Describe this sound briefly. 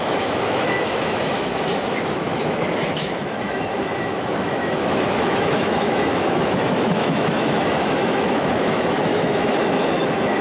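CSX autorack freight cars rolling past close by: a loud, steady rumble of steel wheels on the rails with a thin steady squeal underneath.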